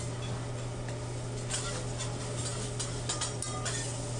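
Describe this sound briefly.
Food sizzling on a steel teppanyaki griddle while a metal spatula scrapes and clacks against the flat-top.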